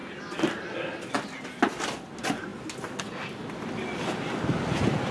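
Gusty wind buffeting the microphone, rising in the second half, with a few sharp knocks in the first half.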